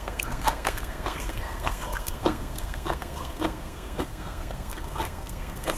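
A person chewing a mouthful of bamboo shoot curry with the mouth closed: a run of small, irregular mouth clicks and smacks.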